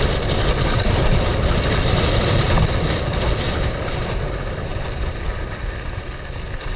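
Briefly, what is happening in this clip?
Downhill mountain bike rolling fast down a dirt and gravel trail: tyre noise and the rattle of the bike, with wind on the microphone.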